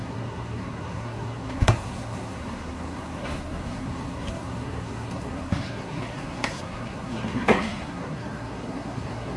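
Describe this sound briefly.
Kitchen utensil sounds: a spatula knocking against a frying pan.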